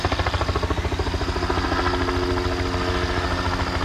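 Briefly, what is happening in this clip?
Crop-dusting helicopter in flight.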